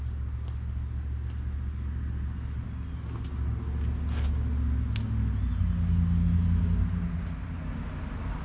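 Low motor-vehicle rumble that swells and then eases off, with a few faint light clicks. It cuts off abruptly near the end.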